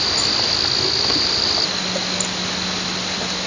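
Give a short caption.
Crickets trilling steadily, with a few short, high chirps over them.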